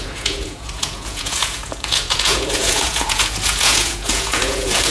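Plastic packaging wrap and tape crinkling and crackling as it is slit open with a small cutter, sparse at first and busier from about two seconds in.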